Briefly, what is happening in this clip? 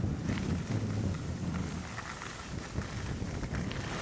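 Wind buffeting the microphone during a downhill ski run, a heavy gusty rumble.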